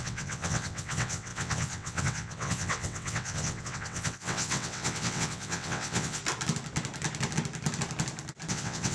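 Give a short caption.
A speed bag being punched fast and without a break: a continuous rapid rattle of the leather bag striking its rebound board, over a low steady hum.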